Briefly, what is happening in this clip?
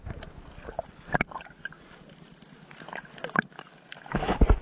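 Water sloshing and gurgling against a submerged action camera's housing, with scattered clicks and crackles.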